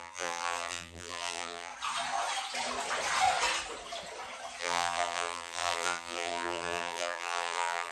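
Bathwater being stirred with a kitchen whisk, sloshing and splashing in repeated uneven swishes.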